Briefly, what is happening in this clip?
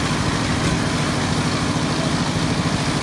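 Engine of construction machinery running steadily with a fast, even chug, powering a concrete pour.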